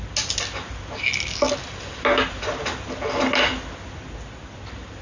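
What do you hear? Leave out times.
Small plastic mold pieces being handled and fitted together on a wooden tabletop: scattered light clicks and taps.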